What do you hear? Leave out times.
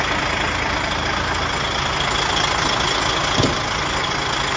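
DAF XF105's Paccar MX 460 hp straight-six turbo-diesel idling steadily.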